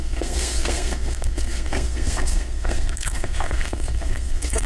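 A person chewing a mouthful of dinner roll, picked up close, with many small irregular mouth clicks.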